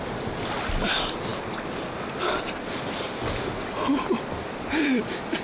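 A man's short breathless exclamations and gasps as he hauls a heavy fish out of a landing net, two of them about three and a half and four and a half seconds in, over a steady hiss of wind and water, with a couple of brief splashes or knocks earlier on.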